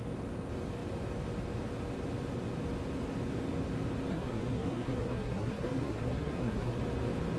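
Steady background hiss with a faint electrical hum, unchanging throughout. No tool or metal-on-metal sounds stand out.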